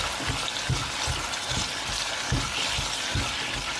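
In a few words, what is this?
frying food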